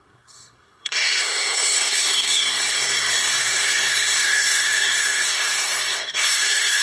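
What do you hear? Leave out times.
DeWalt cordless grinder with a cut-off disc cutting through a 3-inch 304 stainless steel tube: a steady motor whine over the hiss of the disc grinding into the metal.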